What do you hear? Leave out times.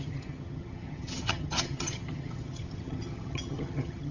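Glass bottle being handled and drunk from.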